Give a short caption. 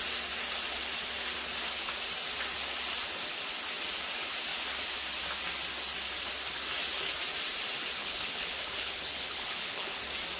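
Floured chicken pieces frying in hot oil: a steady crackling sizzle.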